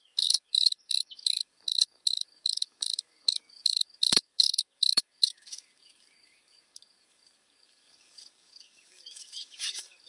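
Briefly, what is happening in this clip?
Field cricket stridulating close to the microphone.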